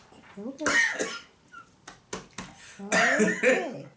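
A man laughing out loud in two bursts, a short one about a second in and a longer one near the end.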